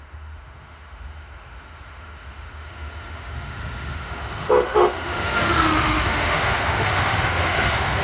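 Amtrak passenger train led by an ACS-64 electric locomotive approaching and passing at speed. A rumble builds, the horn gives two short blasts about four and a half seconds in, then the wheels and cars make a loud, steady rush on the rails.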